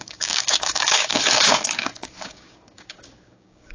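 A 2021 Panini Select UFC trading-card pack being torn open, its wrapper crackling and crinkling for about two seconds, followed by a few faint clicks as the cards are handled.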